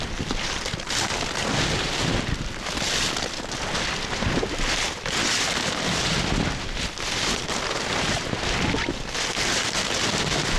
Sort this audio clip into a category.
Sound effects > Human sounds and actions